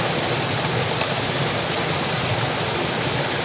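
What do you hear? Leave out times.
Steady rushing of water flowing through a rice-field irrigation channel, an even, unbroken noise.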